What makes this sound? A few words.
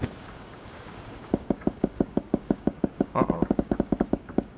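clicks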